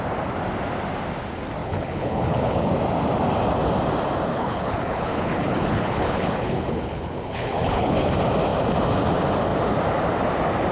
Qianzhouzi, Tamsui Dist., 新北市 - Sound of the waves
On the beach, Sound of the waves
Zoom H2n MS+XY
New Taipei City, Tamsui District, 4 January